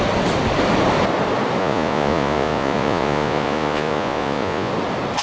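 Sea surf washing steadily on the shore, a continuous even rush, which drops away with a couple of sharp clicks just before the end.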